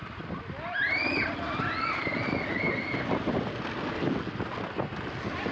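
Children shouting and whooping in high voices, once right at the start and again in a run of calls that rise and fall during the first half, over wind buffeting the microphone and a motorcycle engine running.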